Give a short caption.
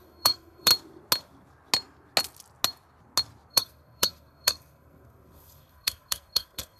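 Camping hammer driving a metal tent peg into gravel, each blow a sharp strike with a short metallic ring.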